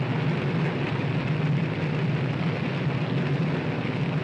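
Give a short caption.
Roar of a wildfire blow-up and the wind it generates: a continuous rushing noise with a deep rumble underneath.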